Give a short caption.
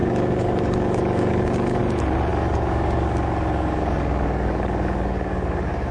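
2007 Honda VTX 1300R's V-twin running through Hard Krome K2 pipes with Michael's Resonator baffles while riding.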